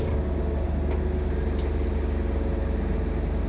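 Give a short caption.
Mini excavator's diesel engine running steadily, with occasional sharp clanks scattered through.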